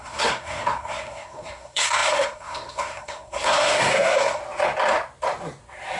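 Clear plastic packaging tray of small die-cast toy cars being handled: a string of light clicks and taps as the cars are moved and picked out. There are two longer rustling scrapes, one in the middle and one near the end.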